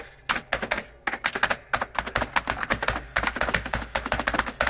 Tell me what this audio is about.
210915 0036 retrokeys OMNI ОрельБК-08 ZX
Vintage keyboard "Орель БК-08" (ZXspectrum replica). Recorder - DR100mk3. Mic - Lom Usi Pro (Pair)
button, click, clicking, clicks, computer, key, keyboard, keys, keystroke, laptop, office, press, pushing, radioshack, tapping, touchpad, type, typewriter, typing, UI, vintage